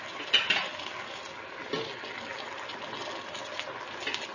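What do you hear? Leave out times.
Water poured steadily into a stainless steel pot of packed dolma, filling it until it covers the ceramic plates that weigh the rolls down. Several sharp clinks of the plates against the pot sound through the pour.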